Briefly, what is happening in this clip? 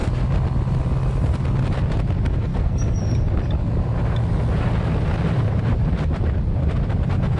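Small motorbike engine running at a steady cruise, a constant low drone, with wind buffeting the microphone while riding.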